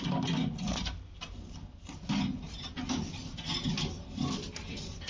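Alexandrine parrot biting and chewing green capsicum with its beak: an irregular series of short crunching, rasping bites.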